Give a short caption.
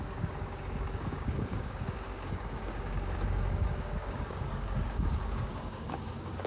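Motor vehicle engine running with a steady low rumble.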